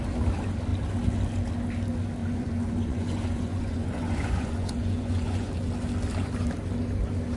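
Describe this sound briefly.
A boat engine droning steadily at one unchanging pitch, with wind and water noise around it.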